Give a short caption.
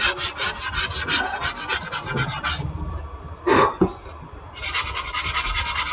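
Hand sanding dried wall spackle filler on a foam model-airplane wing with 220-grit dry sandpaper, smoothing down the excess putty.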